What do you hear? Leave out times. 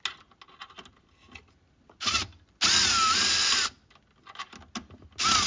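Electric quarter-inch nut driver running in short spurts, backing out small collared screws from a slide projector's steel chassis.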